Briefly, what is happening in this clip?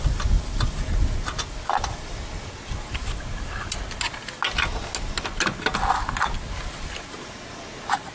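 Wheel nuts being spun on by hand.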